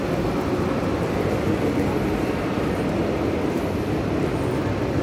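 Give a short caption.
Steady background noise of a busy main-line train station concourse, with indistinct crowd and train sound and no single event standing out.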